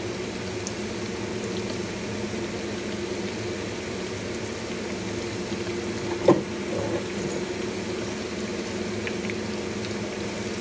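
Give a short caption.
Oil bubbling and sizzling steadily around battered pork chops deep frying in a wok, over a steady low hum.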